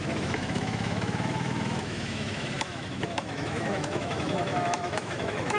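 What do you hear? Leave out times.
Busy market din.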